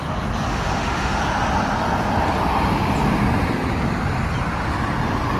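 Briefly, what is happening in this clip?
Street traffic noise with a vehicle passing.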